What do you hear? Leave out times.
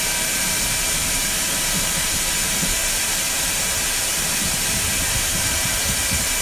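Multirotor drone's motors and propellers running steadily, heard close from the camera on the drone: a constant hiss with several steady whining tones.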